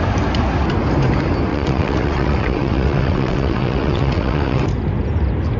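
Wind buffeting the camera microphone, a steady low rumble, with a few faint sharp ticks on top.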